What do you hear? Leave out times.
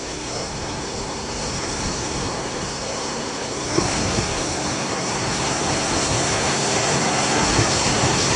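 Ocean surf washing against shoreline rocks, a steady rush that swells and eases.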